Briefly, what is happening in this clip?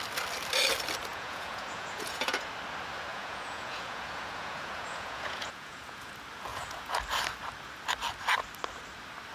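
Sticks and dry woodland debris being handled: irregular scrapes and rubs with short, sharp snaps.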